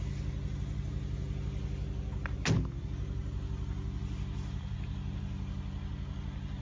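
Mercedes-Benz G-Class rear swing door slammed shut about two and a half seconds in, one sharp bang. Under it, an engine idles steadily throughout.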